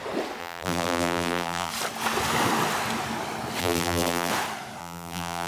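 Small waves washing up onto a sandy beach, with one louder surge of surf about three and a half seconds in.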